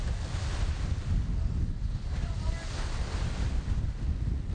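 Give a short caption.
Wind buffeting the microphone over rushing, splashing water in repeated surges as a sport-fishing boat backs down, its stern pushing through the churned-up wake.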